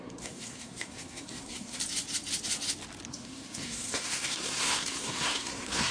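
Hand in a disposable plastic glove tossing cut chives and sliced onion with chili dressing in a stainless steel bowl: crinkling plastic and rustling leaves. It starts as sparse ticks and becomes a denser, louder rustle about three and a half seconds in.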